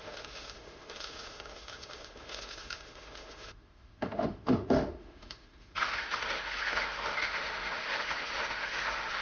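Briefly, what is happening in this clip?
Hand-cranked coffee grinder grinding beans.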